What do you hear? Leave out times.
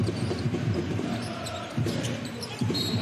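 Basketball being dribbled on a hardwood court, with the steady murmur of an arena crowd underneath.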